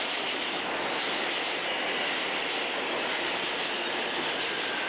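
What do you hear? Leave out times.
New York City subway train pulling into a station, its wheels and running gear making a loud, dense rumble.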